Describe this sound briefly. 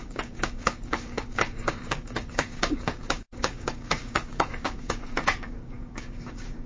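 A tarot deck being shuffled in the hands.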